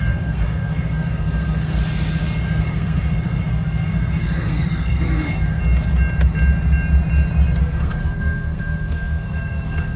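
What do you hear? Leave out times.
Freight train of tank cars rolling through a grade crossing, heard from inside a car.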